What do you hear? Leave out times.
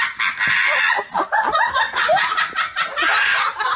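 A person laughing hard, in long runs of rapid bursts with short breaks between them.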